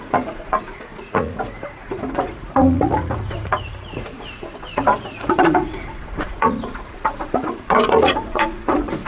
At the Hoscheid Klangwanderweg - sentier sonore. A Sound object by Alan Johnston entitled Choeur de la foret. The object looks a little like a wooden shrine. A very basic construction seated close to the small stream that crosses the valley. At the ceiling of the construction there are several strings attached which hold wooden paddels. Those peddals start to swing in the wind or as you move them by walking thru and as the clash together they make these sounds.
more informations about the Hoscheid Klangwanderweg can be found here:
Projekt - Klangraum Our - topographic field recordings, sound art objects and social ambiences
Luxembourg, 3 June 2011, 19:18